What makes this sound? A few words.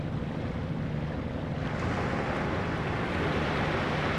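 waves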